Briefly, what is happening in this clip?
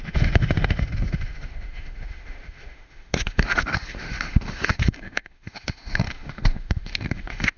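Handling noise on a GoPro strapped to a poodle's back: rubbing and scraping against the mount and fur, with many irregular sharp knocks as the dog moves and is handled.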